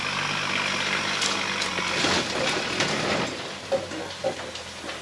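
Truck engine running steadily while towing. About one to four seconds in, tree branches scrape and crackle against a steel dump bed, with a couple of sharp knocks as the bed strikes the tree.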